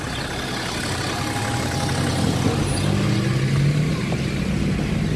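Car engine and road noise heard from inside the cabin while driving along a city street. The engine hum climbs slightly in pitch partway through.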